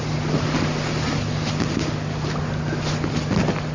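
Soft rustling and a few light knocks of two grapplers in gis shifting their weight on the mat, over a steady low hum.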